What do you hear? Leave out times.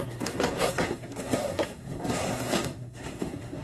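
Cardboard toy box being opened and a clear plastic blister tray slid out and handled: irregular scrapes, clicks and rustles of cardboard and stiff plastic, over a steady low hum.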